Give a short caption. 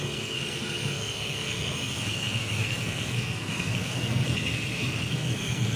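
Chevrolet Spin's AC blower motor running with a steady, slightly wavering hiss over a low rumble.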